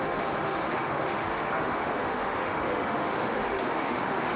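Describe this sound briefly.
Steady outdoor rumble of distant vehicles, swelling slightly and easing off.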